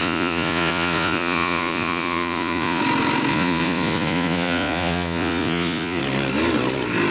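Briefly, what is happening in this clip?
Dirt bike engine running under way on a trail ride, heard close from the handlebars. It runs steadily.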